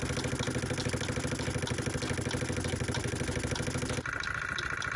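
Mamod Minor 1 single-cylinder oscillating live steam engine running steadily with rapid, even exhaust beats, while the Lego stamp mill it drives clicks about every two-thirds of a second as the stamp drops. About four seconds in, a steady higher whine joins the running sound.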